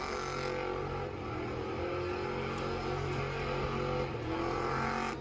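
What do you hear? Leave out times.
Car engine revving hard during a tire-smoking burnout, its pitch swelling and dropping again and again.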